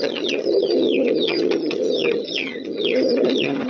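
Pigeons cooing, several at once, with many short high chirps that fall in pitch, a few each second, over the coos.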